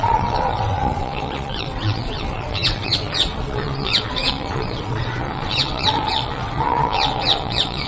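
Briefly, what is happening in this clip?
Outdoor birdsong.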